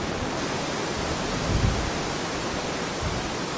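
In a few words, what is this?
ambient noise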